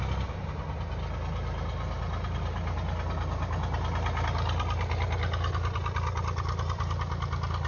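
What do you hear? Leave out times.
Tractor engine running steadily under load while driving a trailed air-blast orchard sprayer (atomizer), whose fan blast and spray add a constant rushing. The sound shifts abruptly a few times as the tractor is heard from different distances.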